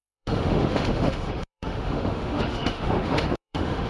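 Wind buffeting the camera microphone: a loud, low, fluttering rumble that starts about half a second in and drops out to silence twice for an instant.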